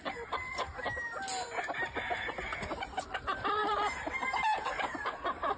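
Gamefowl chickens clucking and calling over one another in many short, quick calls, with a rooster crowing a little past the middle.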